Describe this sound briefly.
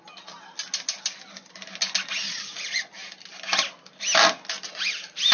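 Corded electric drill boring into the edge of a plywood box, running in short bursts with irregular crackling as the bit cuts into the wood.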